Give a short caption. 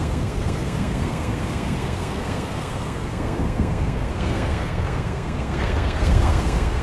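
Thunderstorm at sea.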